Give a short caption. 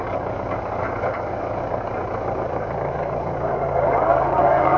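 Universal DT445 tractor's diesel engine pulling steadily under load while towing a disc harrow through the soil.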